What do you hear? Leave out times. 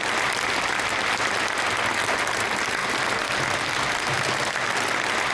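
Audience applauding.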